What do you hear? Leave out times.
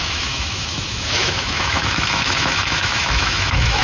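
Hot oil sizzling steadily as puris deep-fry in a pan.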